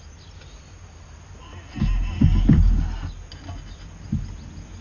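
A cast-iron bench vise being worked: a cluster of heavy knocks with a brief high metallic scrape about two seconds in, then a single click a little later, amid quieter handling of metal parts.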